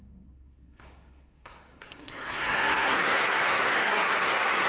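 The orchestra's final chord dies away, leaving a low note ringing softly, then a concert audience breaks into applause about two seconds in, swelling within a second to steady, loud clapping.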